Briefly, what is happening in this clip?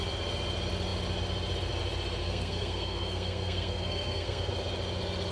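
EMD GP39H-2 diesel locomotive idling steadily, a constant low engine hum with a thin high whine over it.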